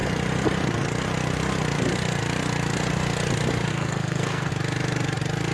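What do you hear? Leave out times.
A vehicle's engine running steadily as it travels along a rough dirt road, a constant low drone.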